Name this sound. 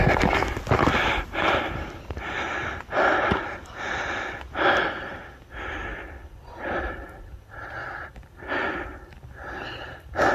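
breathing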